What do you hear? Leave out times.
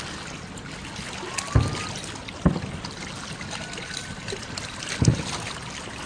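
Aerial firework shells bursting at a distance: about ten dull booms spread unevenly.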